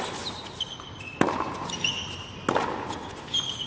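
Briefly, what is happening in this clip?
Tennis ball struck by rackets and bouncing on a hard court in a long rally, opening with a serve.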